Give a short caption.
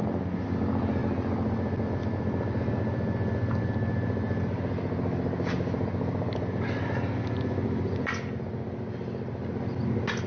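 Steady low drone of an idling engine, with several even tones held throughout.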